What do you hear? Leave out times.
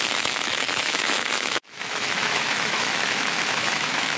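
Steady rain falling, an even hiss that breaks off abruptly for an instant several times.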